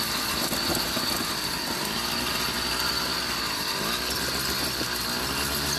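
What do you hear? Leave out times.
A small engine running steadily.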